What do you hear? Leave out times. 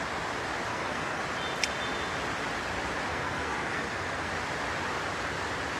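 Steady, even hiss of background room noise.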